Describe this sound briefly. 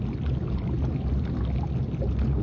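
Dudhsagar Falls pouring into its plunge pool: a loud, steady rush of falling water, heaviest in the low rumble.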